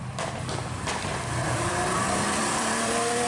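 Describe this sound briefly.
Cars accelerating hard one after another, engines revving up and dropping back through the gears.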